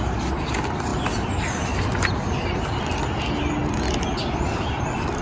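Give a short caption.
Small birds chirping faintly over a steady low rumble of outdoor air, with a few light clicks and rustles as the pages of a hardcover book are turned.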